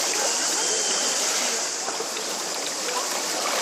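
Calm sea water lapping gently at the edge of a pebble beach, a steady wash.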